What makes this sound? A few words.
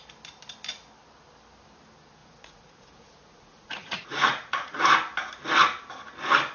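file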